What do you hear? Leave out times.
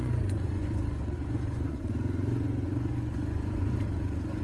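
Motorcycle engine running at low, fairly steady revs while riding a dirt trail, the pitch rising and falling slightly with the throttle.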